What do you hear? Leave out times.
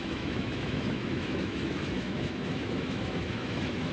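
Canadian National freight train of tank cars rolling past: a steady rumble and clatter of steel wheels on rail.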